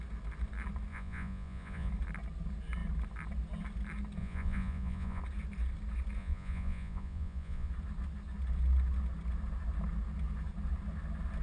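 Cab interior noise of an articulated truck braking hard to a stop on a wet road: a steady low rumble of engine and tyres, with a run of sharp clicks through the first half and the loudest surge near the end.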